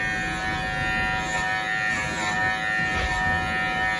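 VGR V-098 electric pet clipper running with a steady buzzing hum as it shears a long-haired cat's coat.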